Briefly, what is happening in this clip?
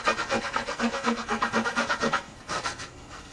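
A narrow-bladed jab saw is crosscutting a softwood board by hand with rapid back-and-forth strokes.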